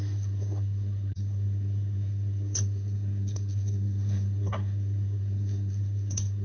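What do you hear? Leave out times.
Scattered soft taps and clicks of a spatula and hands working bread dough in a glass mixing bowl, over a steady low hum.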